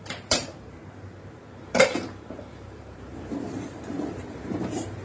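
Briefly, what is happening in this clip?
Stainless steel pots and a spoon clanking on a gas stovetop as the vessels are shifted about.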